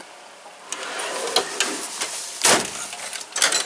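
Metal toolbox drawer sliding on its runners, with a few light clicks and one loud clunk about two and a half seconds in as a drawer is shut or the next one pulled open.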